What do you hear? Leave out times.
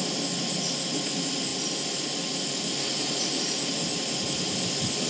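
Chorus of singing insects: a steady, high-pitched, fast-pulsing trill.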